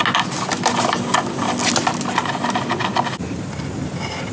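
Screwdriver loosening the bolt of a motorcycle battery terminal to disconnect the battery: a cluster of small sharp metallic clicks in the first second and a half, then faint handling as the cable is worked off the terminal.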